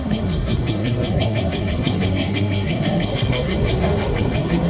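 A steady low mechanical rumble, like a running engine, under a fast even run of short high chirps, about six or seven a second, that starts just after the beginning and stops near the end.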